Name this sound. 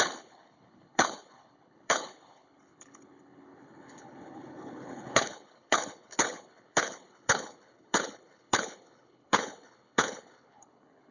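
pistol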